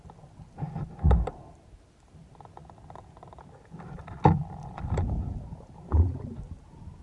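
Underwater, muffled knocks and thumps from a spearfisher's movements and gear, several irregular ones, some with sharp clicks.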